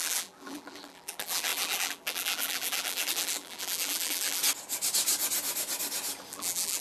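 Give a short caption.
Hand tools shaping a curved wooden blank held in a vise: a spokeshave shaving it in quick repeated strokes.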